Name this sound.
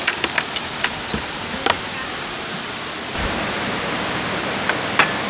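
cooler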